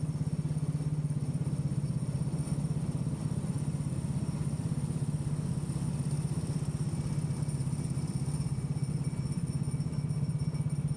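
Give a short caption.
Go-kart engine running steadily.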